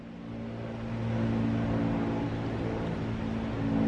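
A steady, low mechanical hum from an engine or motor running at an even speed, growing a little louder over the first second or two.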